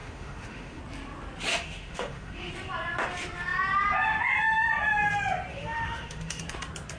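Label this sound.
rooster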